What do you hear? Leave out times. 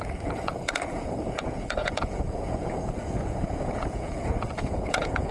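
Mountain bike riding fast down a dirt forest trail: wind buffeting the handlebar-mounted microphone and tyres rumbling over the dirt, with sharp rattles and clicks from the bike over bumps.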